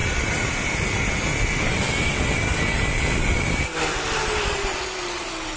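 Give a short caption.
Angle grinder's abrasive cut-off disc cutting through a steel hex bolt, with a steady whine over the grinding noise.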